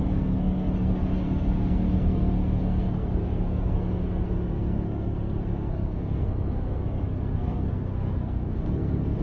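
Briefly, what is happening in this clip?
KTM 1290 Super Adventure R's 1301 cc V-twin running under steady throttle at road speed.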